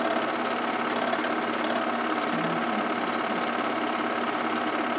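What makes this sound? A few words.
film projector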